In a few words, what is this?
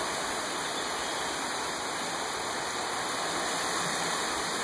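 floodwater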